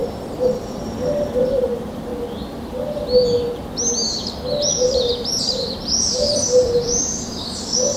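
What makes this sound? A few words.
dove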